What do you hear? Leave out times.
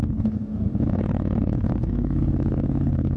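Triumph Scrambler 1200 XC's parallel-twin engine running at low city speeds, its pitch changing with throttle and gear changes.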